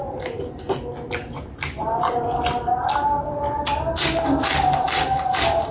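Mouth-close eating sounds: soft chewing clicks, then loud crisp crunching from about four seconds in as a yellow kerupuk cracker is bitten and chewed.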